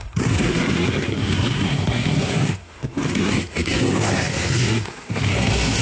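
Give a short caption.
A finger dragged through a thin layer of snow close to the microphone, scraping in several strokes with short pauses between them.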